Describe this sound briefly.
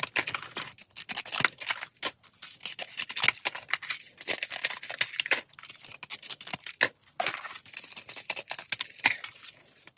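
Scissors snipping repeatedly through thin cardboard press-on nail packaging, many short quick cuts mixed with the rustle and crinkle of the card packs being handled. The scissors are damaged but still cutting.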